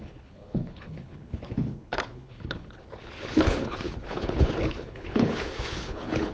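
Thin wood laminations being handled and fed into a lamination bag: a few sharp knocks in the first few seconds, then several seconds of scraping and rustling.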